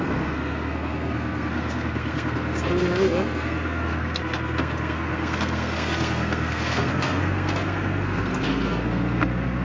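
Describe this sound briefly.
A boat's engine running steadily.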